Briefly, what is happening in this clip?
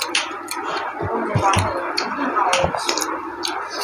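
Close-up mouth sounds of eating rice and chicken curry by hand: scattered wet smacks and chewing clicks over a soft murmur.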